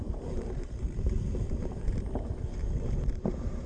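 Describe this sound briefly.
Cyclocross bike ridden over rough dirt and grass: knobby tyres rumbling, with the chain and bike rattling and clicking over bumps and wind buffeting the microphone.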